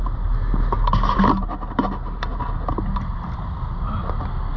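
A steelhead being handled in a landing net on dry ground: scraping and a few sharp clicks, the loudest a rustling scrape about a second in, over a steady low rumble.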